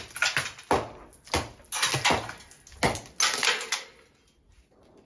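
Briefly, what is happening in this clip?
Hammer striking a plastered wall, knocking off old crumbling plaster.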